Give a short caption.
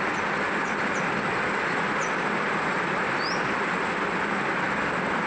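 Outdoor ambience: a steady rushing hiss.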